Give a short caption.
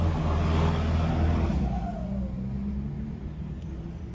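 Chipped Toyota Hilux's turbocharged engine pulling hard under acceleration, heard from inside the cab.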